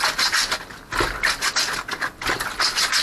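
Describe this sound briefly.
Korean melons being scrubbed and rolled by rubber-gloved hands in a basin of water: irregular splashing and sloshing.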